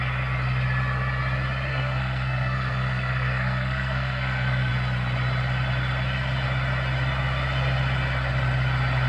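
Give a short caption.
Iseki NT548F tractor engine running steadily under load as the tractor drags a bed-forming plate through tilled soil, growing gradually louder as it approaches.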